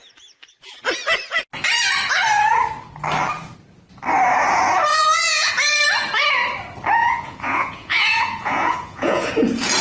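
French bulldog puppy whining and howling in a run of high, wavering cries, with a fast warbling cry about halfway through.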